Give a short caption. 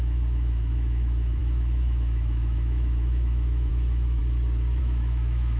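Supercharged LSA V8 in a 1950 Chevrolet Deluxe idling steadily at about 870 rpm, just after a fuel pressure fix.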